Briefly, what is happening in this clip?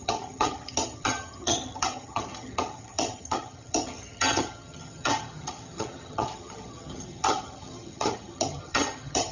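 Wooden spatula knocking and scraping against a non-stick frying pan while cashew and almond slivers are stirred in ghee.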